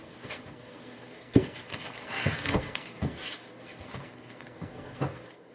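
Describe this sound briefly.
Scattered wooden knocks, thumps and scuffs as people climb down through a trapdoor hatch.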